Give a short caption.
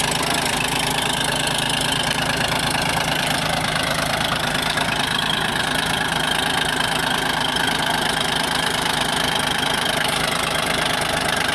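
Mahindra B275 DI tractor's three-cylinder diesel engine working hard under heavy load, hauling a sand-loaded trolley through deep sand.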